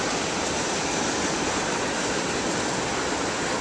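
Oil train of black tank cars rolling past, a steady, even noise of steel wheels on the rails.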